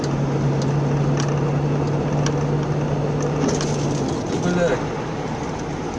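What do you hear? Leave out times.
Vehicle driving on a snowy road heard from inside the cab.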